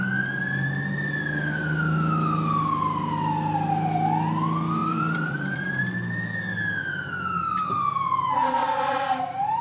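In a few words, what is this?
siren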